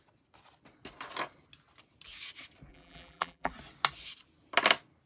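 Cardstock pieces being handled and slid across a craft mat: irregular rustles and scuffs of paper, with one sharper scuff about five seconds in.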